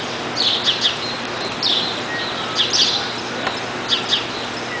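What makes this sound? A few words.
bird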